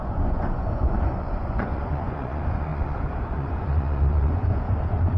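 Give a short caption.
Road traffic on a busy multi-lane city street.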